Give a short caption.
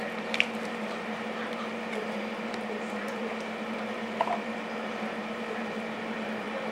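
Steady hum of aquarium equipment running, with faint water hiss.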